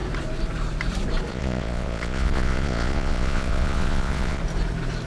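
Fiat Panda engine and road noise heard from inside the cabin while driving, with the engine note shifting once about one and a half to two and a half seconds in.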